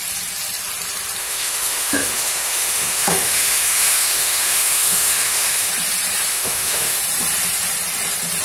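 Potatoes, tomatoes and masala sizzling in a hot kadai, a little water just added to the pan, while a spatula stirs them. The spatula knocks against the pan twice, about two and three seconds in.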